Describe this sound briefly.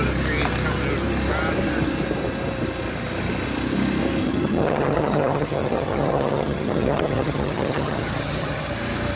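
A vehicle's engine running steadily under load, with a steady whine over it, while driving up a rough dirt track.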